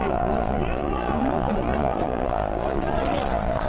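Several men's voices talking over one another, with a single sharp click near the end.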